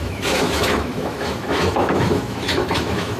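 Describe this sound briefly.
Objects being moved and handled: a series of uneven rustles and knocks.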